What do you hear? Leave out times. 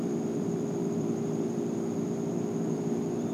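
Steady mechanical hum with a faint high whine above it, unchanging throughout.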